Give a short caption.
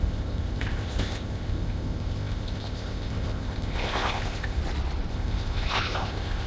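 Wind on the microphone, a steady low rumble, with small waves splashing against the shore several times.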